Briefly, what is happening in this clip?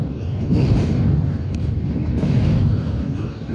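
Double-stack intermodal freight train's well cars rolling past close by: a loud, continuous rumble of steel wheels on rail.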